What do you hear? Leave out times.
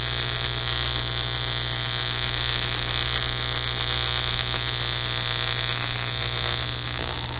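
Steady buzz and hiss of an AC TIG welding arc on 6061 aluminium tube while the puddle is weaved across a gapped joint.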